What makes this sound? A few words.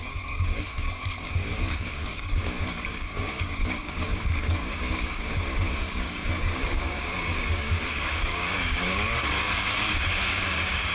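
motorcycle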